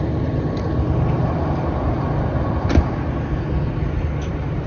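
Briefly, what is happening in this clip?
A vehicle engine idling: a steady low rumble.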